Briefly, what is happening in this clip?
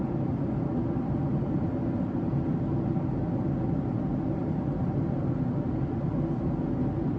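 Steady cabin noise of a Boeing 757-300 in cruise, heard inside the cabin at a window seat: a constant low rush of airflow and engine noise with a faint hum above it.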